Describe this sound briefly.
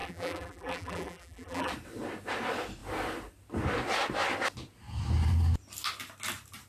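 Microfiber cloth rubbing over leatherette bench upholstery and a table edge in quick back-and-forth wiping strokes.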